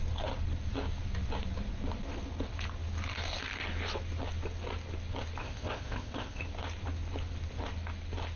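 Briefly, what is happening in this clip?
Close-miked chewing of crunchy raw vegetables: a steady run of wet crunches and clicks.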